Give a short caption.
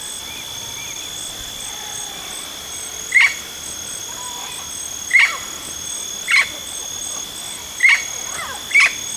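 Yellow-faced parrots (Alipiopsitta xanthops) calling.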